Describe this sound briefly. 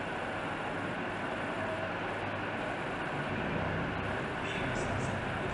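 Steady background noise with faint voices in it.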